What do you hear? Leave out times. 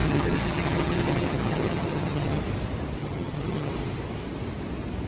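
Heavy surf breaking and surging against a concrete seawall and rocks in rough, high-tide seas, a continuous rushing that swells and eases with each wave.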